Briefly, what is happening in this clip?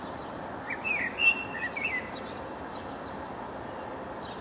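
Common blackbird singing.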